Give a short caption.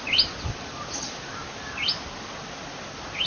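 Rose-ringed parakeet calling.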